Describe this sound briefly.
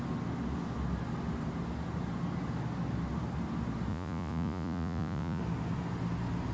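Steady low mechanical hum with an even hiss over it: aquarium filtration and air pumps running.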